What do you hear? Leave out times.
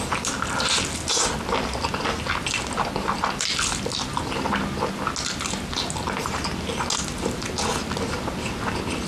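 Close-miked eating sounds of a person chewing and biting grilled chicken dipped in chili sambal, eaten by hand. They come as irregular wet clicks and smacks throughout.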